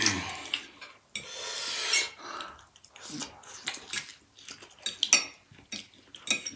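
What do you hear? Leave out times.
Close-up eating sounds: forks clinking and scraping on plates, with noodles slurped and food chewed.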